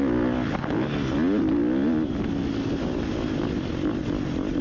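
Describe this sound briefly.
GasGas 250 motocross bike's engine, ridden hard around a dirt track. The revs rise and fall over and over with throttle and gear changes.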